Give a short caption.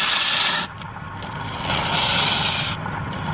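A flat steel scraper cutting into a wooden bowl spinning on a lathe: a harsh, rasping scrape of tool on wood. It comes in repeated passes, each broken off by short pauses.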